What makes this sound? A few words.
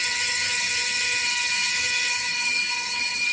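toy drone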